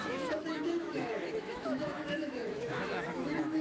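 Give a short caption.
Crowd chatter: many voices talking over one another, with no single voice standing out.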